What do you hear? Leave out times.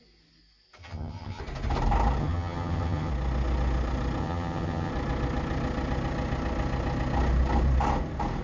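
Case 1490 tractor's four-cylinder diesel engine starting after a few light clicks.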